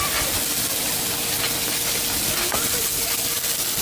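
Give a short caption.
Chicken wings sizzling on a charcoal grill, with metal tongs clicking against the grate now and then as pieces are turned.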